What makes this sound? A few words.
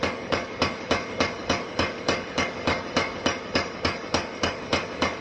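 hydraulic breaker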